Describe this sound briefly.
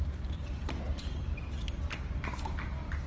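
Tennis rally on a hard court: rackets striking the ball and the ball bouncing, short sharp knocks at irregular intervals, over a steady low rumble.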